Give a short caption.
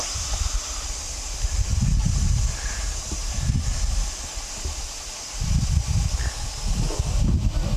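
Truck-mounted NightScan light mast lowering itself into its stowed position on auto-stow.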